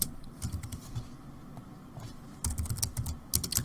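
Computer keyboard typing: quick runs of keystrokes, thinning out for about a second and a half in the middle before picking up again.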